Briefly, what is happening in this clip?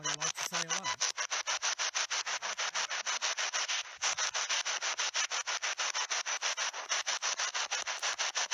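Spirit box sweeping through radio stations: a steady run of rapid, evenly chopped static bursts.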